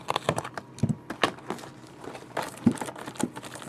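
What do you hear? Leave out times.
Plastic wrapping crinkling and cardboard rustling and tearing as a sealed box of football trading cards is unwrapped and opened by hand. The sound comes in an irregular run of crackles, tears and sharp clicks.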